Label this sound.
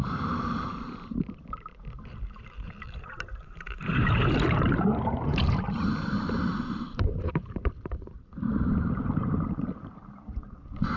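diver breathing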